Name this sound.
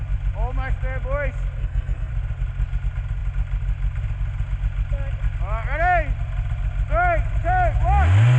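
snowmobile engine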